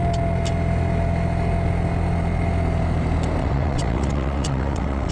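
Kymco Agility 50 scooter's 50cc engine idling steadily at a stop. The idle sits somewhat high instead of settling down, which the rider puts down to the carburetor and the cool weather.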